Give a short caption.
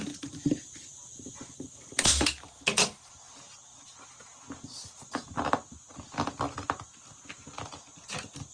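Staple gun firing staples through leather into a chair-seat board.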